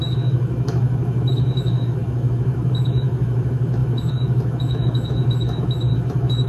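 Instant Pot electric pressure cooker's control panel giving about ten short high beeps, one per button press, as the cook time on the Soup program is stepped down from 20 to 10 minutes. The presses come faster in the second half. A steady low hum runs underneath.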